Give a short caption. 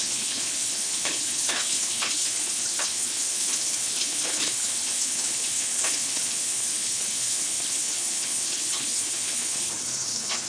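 Chopped onion sizzling as it fries in hot oil in a non-stick pan, the sizzle growing gradually louder.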